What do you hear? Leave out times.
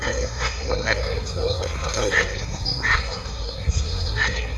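Ducks quacking on and off.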